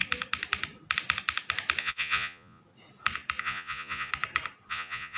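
Typing on a mechanical keyboard fitted with Zuoce switches, first Litchi Milk tactile, then Water Green linear: rapid runs of keystrokes in four bursts, with short pauses between them.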